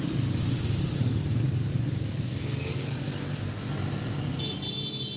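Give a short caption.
Road traffic driving through a flooded street: engines of cars, motorcycles and auto-rickshaws running, with tyres swishing and splashing through standing water.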